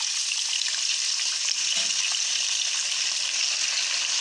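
Par-boiled mutton pieces frying in hot oil: a steady sizzle with fine crackles.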